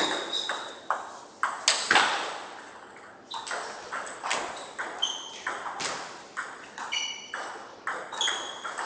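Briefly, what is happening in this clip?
Table tennis ball clicking back and forth off rackets and table in rallies, irregular sharp taps, with short pauses between points.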